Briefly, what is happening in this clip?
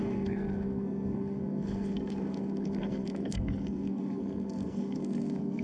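Fishing kayak's electric motor humming steadily, with a few light clicks and ticks from the spinning reel and rod being worked.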